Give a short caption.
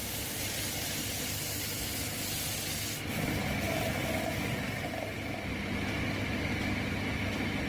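Belt-driven wood lathe running steadily while sandpaper is held against a spinning wooden bowl.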